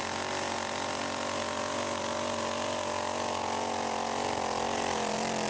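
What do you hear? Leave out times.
Mud-bog trucks' engines at high revs in a mud pit.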